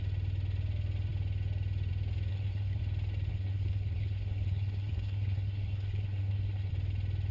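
Vehicle engine idling steadily, picked up close by a camera mounted on its hood: an even low hum that holds without revving.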